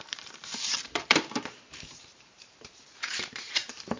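A paper CD booklet being slid out of a clear plastic jewel case and opened: rustling and scraping of paper and plastic in two bursts, about a second in and about three seconds in, with a few sharp plastic clicks.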